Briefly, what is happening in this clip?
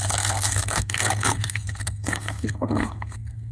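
A foil-lined paper snack-bar wrapper being torn and peeled open by hand.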